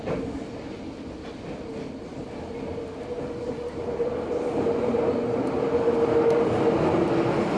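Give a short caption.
Eidan 03 series subway car heard from inside, running through the tunnel.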